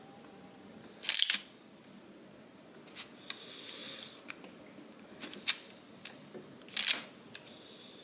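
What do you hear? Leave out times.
A plastic cookie cutter pressed repeatedly through a thin sheet of sponge cake on parchment paper over a baking tray: scattered soft taps and paper crinkles.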